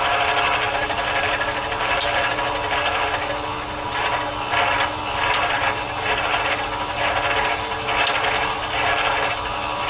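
Benchtop drill press running with a steady motor hum as the bit is fed into a composite propeller hub, cutting through cured epoxy fairing filler. The cutting noise rises and falls, with a couple of sharp clicks.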